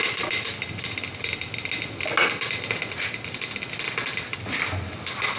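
Cooking oil heating in a stainless steel pan, crackling with many small irregular pops as bubbles form, a few sharper clicks standing out.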